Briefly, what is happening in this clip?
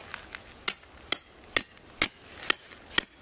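Hammer driving a tent stake into the ground.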